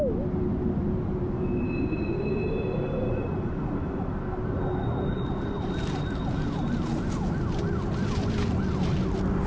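An emergency-vehicle siren yelping rapidly in the distance over a low, steady city hum. Near the end a rushing noise swells up.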